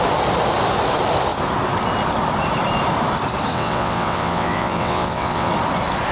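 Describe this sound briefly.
Lakeside outdoor ambience.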